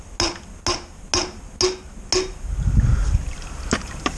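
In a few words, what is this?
hammer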